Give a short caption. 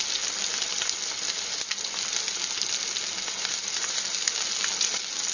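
Ribeye steak sizzling in a hot frying pan: a steady hiss with dense, fine crackling.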